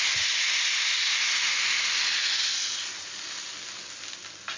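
A whole duck browning skin-side in a frying pan in its own rendered fat: a steady high sizzle that fades away gradually, with a faint click near the end.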